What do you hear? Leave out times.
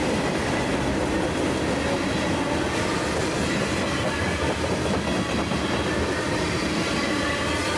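Freight train cars (covered hoppers and tank cars) rolling steadily past on the track, a continuous, loud rumble of wheels on rail.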